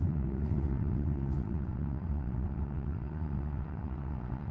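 Steady low rumble of outdoor city background noise, with a few faint high ticks in the first second and a half.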